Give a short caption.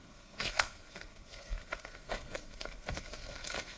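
Wrapper being torn and crumpled off a sealed box of trading cards.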